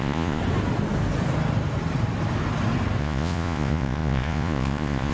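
Street traffic noise: a vehicle engine running steadily close by, with a low hum under a general noisy din.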